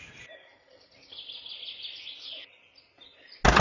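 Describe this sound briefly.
Small songbirds chirping in quick repeated calls.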